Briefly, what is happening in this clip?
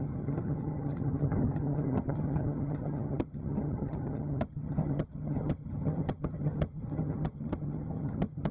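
Fireworks display with aerial shells bursting one after another: a continuous low rumble of booms, with many sharp bangs throughout.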